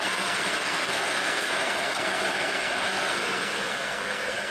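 Steady rush of air from a BMW's climate-control blower with the engine idling; the newly fitted A/C compressor is running and the system is blowing cold.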